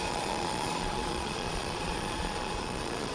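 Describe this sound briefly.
Aircraft engine noise, loud.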